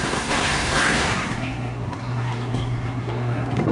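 Thin packing foam sheet rustling and crinkling as it is pulled off, loudest in the first second and a half, then quieter handling noises with a few light knocks as the folding tonneau cover is laid out.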